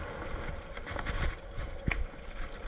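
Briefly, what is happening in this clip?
Mountain bike descending a dirt trail.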